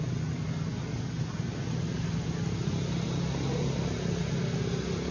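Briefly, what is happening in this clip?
A steady low hum under an even hiss.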